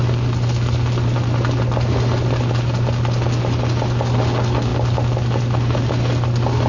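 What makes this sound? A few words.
shaving brush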